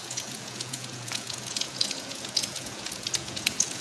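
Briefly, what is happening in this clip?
Shami kebab patties frying in hot oil: a steady sizzle with scattered crackling pops.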